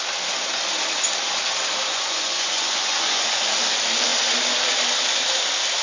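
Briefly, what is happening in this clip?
Lionel model trains running on metal track.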